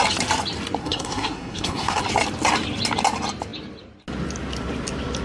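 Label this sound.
mortar and pestle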